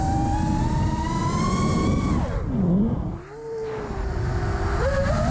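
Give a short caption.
FPV quadcopter's brushless motors and propellers whining, the pitch rising steadily.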